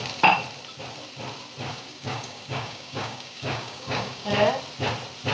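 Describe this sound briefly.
Onions, green chillies and spices frying in oil in a non-stick pan, with a low sizzle and spoon sounds against the pan.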